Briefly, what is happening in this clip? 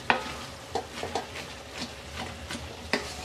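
Wooden spatula stirring dried jujubes in a metal pot, with many irregular knocks and scrapes against the pot, some leaving a short metallic ring, over a steady sizzle from the simmering pot.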